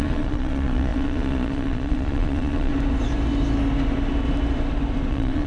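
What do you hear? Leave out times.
Bobcat E42 mini excavator's diesel engine running steadily under load, a constant drone over a heavy low rumble.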